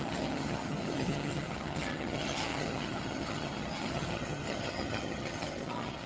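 Tail end of a long double-stack intermodal freight train rolling away on the rails: a steady rumble of steel wheels with scattered clicks over rail joints, a cluster of sharper clicks near the end.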